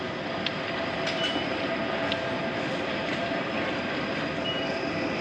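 Railway station concourse ambience: a steady background din of the station and passing crowd, with a few small clicks and two short high beeps typical of IC card ticket gates.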